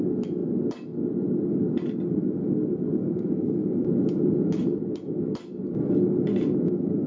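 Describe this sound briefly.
Hand hammer striking red-hot file steel on an anvil, through a tool held upright on the blade.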